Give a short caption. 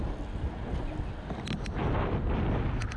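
Wind rumbling on the microphone.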